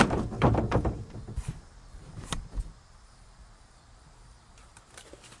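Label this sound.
trash bin lid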